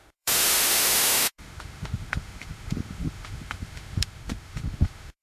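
Two bursts of TV-static white noise, each about a second long, cutting in and out abruptly: a static-screen transition between clips. Between the bursts come scattered low thumps and clicks.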